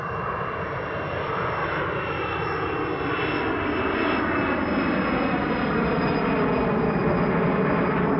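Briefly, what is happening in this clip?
Jet turbine of a large-scale radio-controlled T-45 Goshawk model in flight.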